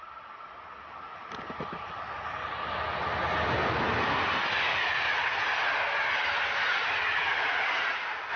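Electric locomotive hauling PKP Intercity passenger coaches approaching and passing: the noise builds to its loudest about four seconds in as the locomotive goes by, then the coaches roll past with steady wheel-on-rail clatter.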